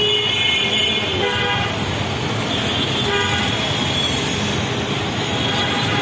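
Steady din of busy street traffic, with short horn toots sounding over it, one about one and a half seconds in and another a little past the three-second mark.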